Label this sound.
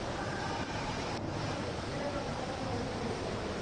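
swimmer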